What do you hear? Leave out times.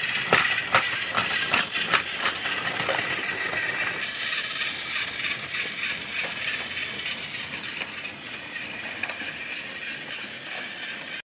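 Battery-powered Plarail toy trains running on plastic track: a steady whirr of small motors and gears with many sharp clicks.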